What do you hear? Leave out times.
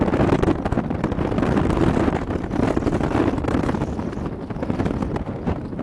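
Wind buffeting the microphone in uneven gusts, a rough low rumble with no steady engine tone.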